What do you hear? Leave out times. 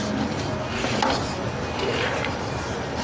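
Sewer inspection camera's push cable being fed down the line through a cleanout: irregular clicks, knocks and short scraping rasps as the rod slides and the camera head bumps along the pipe, over a steady low hum.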